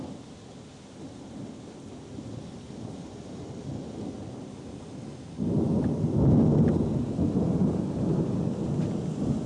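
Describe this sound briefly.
Thunder.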